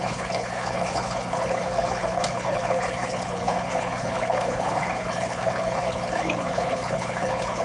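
Aquarium water circulating with a steady bubbling and trickling, over a low, even hum of the tank's pump.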